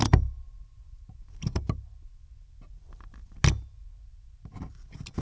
Sound effects > Vehicles
Ford 115 T350 - Cealing light switch
2025, SM57, 2003, Van, A2WS, Tascam, FR-AV2, Ford-Transit, August, Vehicle, Old, France, Mono, 115, Single-mic-mono, 2003-model, T350, Ford